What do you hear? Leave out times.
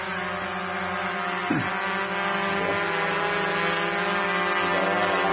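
MJX Bugs B4W brushless quadcopter hovering in place, its four propellers making a steady multi-tone buzz whose pitch shifts a little as the motors adjust.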